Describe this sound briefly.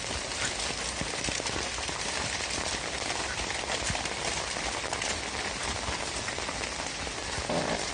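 Steady rain falling on wet ground and foliage: a constant hiss made up of many small drop patters.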